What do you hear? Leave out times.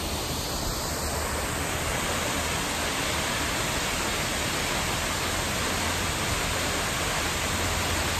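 Steady rush of falling water, an even hiss.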